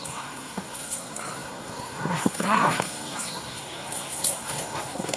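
Small dogs faintly whining and yipping in short sounds, loudest about halfway through, as they wait for the frisbee to be thrown.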